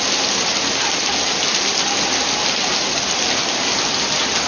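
Heavy rain pouring down, a steady, dense hiss of rainfall.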